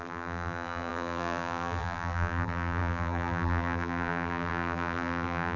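Steady low rumble of street traffic, swelling a little over the last few seconds.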